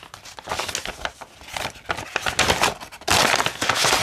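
Paper envelopes and a padded mailer being handled and shuffled: dry rustling and crinkling, loudest for about a second near the end as the mailer is gripped.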